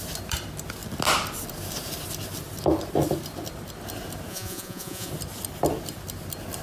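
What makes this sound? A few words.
pocket watch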